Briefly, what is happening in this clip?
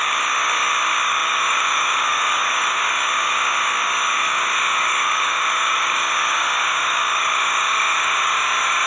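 Steady, unchanging buzzing hiss that does not follow the play on the field.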